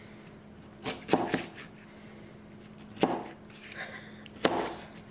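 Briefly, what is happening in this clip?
Thick-bladed TOPS XcEST Alpha survival knife chopping an onion on a plastic cutting board: about eight irregularly spaced knocks of the blade striking through onto the board.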